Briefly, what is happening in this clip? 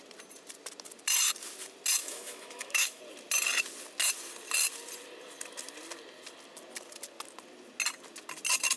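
Metal shovel blade scraping across a concrete court, clearing packed dirt and grass.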